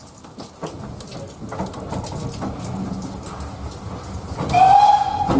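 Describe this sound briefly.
Rain pattering with scattered small clicks and knocks inside a railway coach.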